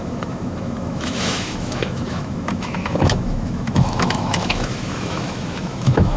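Electric steering column adjustment motor of a BMW 645Ci running as the column moves, a steady low hum that sounds T-Rex-like, with a couple of short clicks about midway and near the end.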